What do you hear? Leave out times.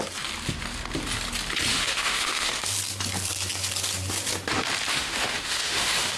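Plastic bubble wrap crinkling and rustling as small boxes are unwrapped and the wrap is cut open with a utility knife, along with cardboard box flaps being handled. The sound is a busy, irregular crackle full of small sharp clicks.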